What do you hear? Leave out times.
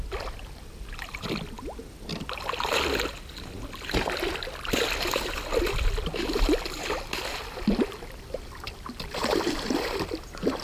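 A hooked wels catfish thrashing at the surface beside a float tube, splashing water in several bursts.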